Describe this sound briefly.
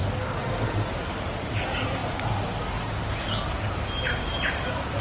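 Outdoor ambience: a steady high-pitched insect drone, with a few short chirps scattered through.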